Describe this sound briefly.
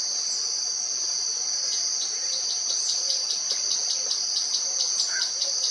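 Steady, high-pitched drone of insects running throughout.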